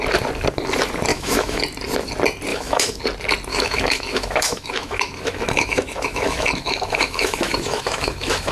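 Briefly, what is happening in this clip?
Close-miked chewing and biting of chewy braised pig's trotters (jokbal) and spicy mixed noodles, a dense run of short mouth clicks.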